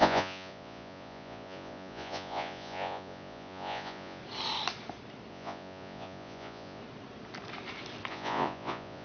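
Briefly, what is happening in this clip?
Pages in clear plastic sheet protectors of a ring recipe binder being turned and handled, giving soft rustles and scattered light clicks.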